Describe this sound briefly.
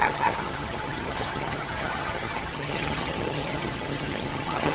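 Riverside beach ambience.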